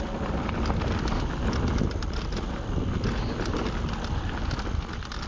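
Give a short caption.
Mountain bike ridden fast down a dirt trail: wind buffeting the microphone over the hiss of tyres on dirt, with frequent small rattles and knocks from the bike over bumps.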